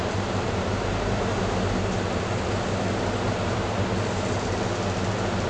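Steady hiss with a low, even hum underneath: constant background noise with no speech and no distinct events.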